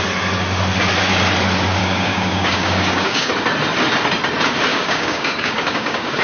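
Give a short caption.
A Canadian National diesel freight locomotive sounds two horn blasts and rumbles past.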